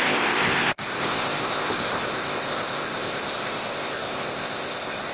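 Steady rush of water from a small forest waterfall. It breaks off abruptly about half a second in and carries on as a quieter, similar rush of running water.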